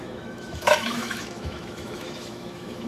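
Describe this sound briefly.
Rice water poured from a mason jar into a funnel set in a plastic bottle.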